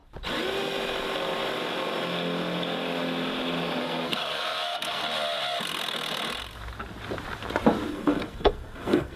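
Cordless drill running for about six seconds, boring a small hole in the Predator 3500 generator's housing. Its pitch shifts about two-thirds of the way through, then it stops, followed by a few light knocks and clicks.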